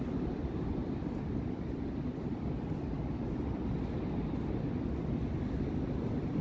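Steady low rumble of wind and ocean surf, with no distinct events.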